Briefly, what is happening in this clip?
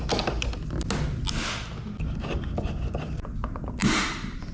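Clicks, taps and knocks of hand work on an Aprilia RSV4: a hex-bit screwdriver undoing fairing bolts and the hard plastic body panels being lifted off and handled, with a few sharper knocks among them. A low steady hum runs underneath.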